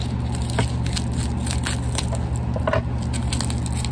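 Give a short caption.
A small wrapped item being unwrapped by hand: wrapping crinkles and tears in short scattered rustles.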